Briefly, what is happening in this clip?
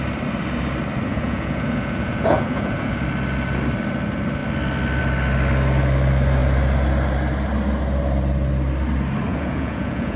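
Diesel engine of an XCMG XE60DA midi excavator running.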